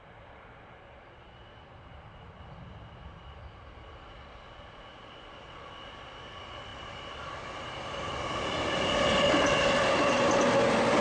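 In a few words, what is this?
electric train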